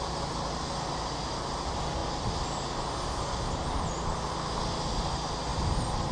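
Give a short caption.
Steady distant city traffic rumble and hiss.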